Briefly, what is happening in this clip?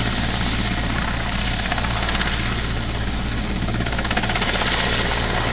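Military transport helicopter hovering low, its rotor and engines running with a steady, continuous drone.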